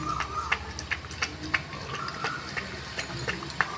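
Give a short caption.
A puppy lapping lassi from a steel bowl.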